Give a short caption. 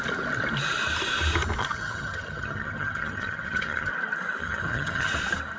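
Scuba diver breathing through a regulator underwater.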